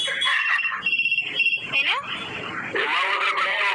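A person's voice talking on a phone call.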